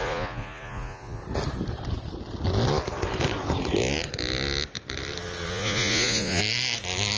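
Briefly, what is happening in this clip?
2020 KTM 300 XC TPI two-stroke single-cylinder dirt bike engine revving and easing off as the bike rides the snowy slope. Pitch and loudness rise and fall several times as the throttle opens and closes and the bike moves toward and away.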